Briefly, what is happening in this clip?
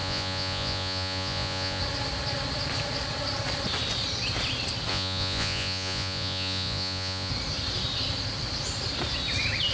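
A steady, high insect trill over a low rumble of forest ambience.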